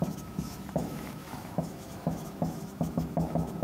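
Marker writing on a whiteboard: faint, irregular taps and short strokes as symbols are written, coming faster toward the end.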